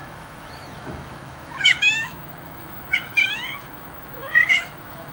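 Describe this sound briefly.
Three-week-old Ocicat kittens mewing: a series of about five short, high-pitched mews, some in quick pairs.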